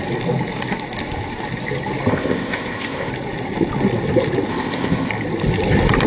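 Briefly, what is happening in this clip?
A scuba diver breathing through a regulator, heard underwater through the camera housing.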